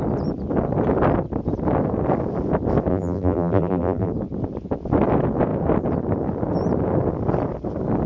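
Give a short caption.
Wind buffeting the microphone over the engine and propeller of a Softex V-24 light aircraft taxiing on a grass airfield, with a few faint bird chirps.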